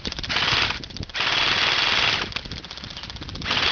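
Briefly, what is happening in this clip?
Airsoft rifle firing full-auto in three rattling bursts.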